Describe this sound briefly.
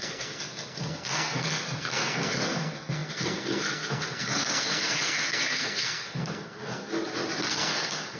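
A metal scraper cutting back hardened expanding foam in a hole in a plaster ceiling, making irregular crunchy scraping strokes and light taps.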